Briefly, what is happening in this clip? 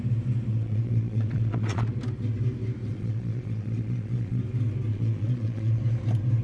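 1967 Chevrolet Camaro's V8 engine idling steadily with a low, even throb.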